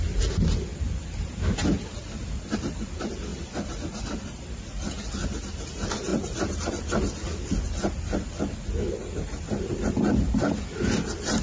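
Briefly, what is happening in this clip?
Cardboard and paper rustling and scraping as a kitten moves about in a cardboard-box shelter, with scattered light clicks and a few louder knocks.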